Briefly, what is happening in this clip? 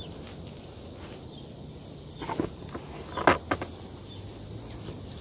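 Steady high chirring of insects such as crickets.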